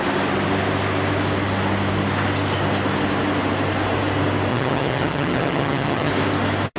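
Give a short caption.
The engine of a small motorized three-wheeled cart running steadily under way, a loud, even engine note with a steady hum.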